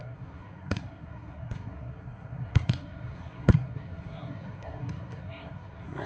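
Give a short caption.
A beach volleyball struck by players' hands and forearms during a rally.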